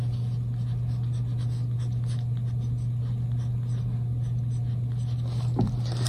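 Pen writing on a paper tab, a run of short, light scratching strokes as words are written by hand, over a steady low hum.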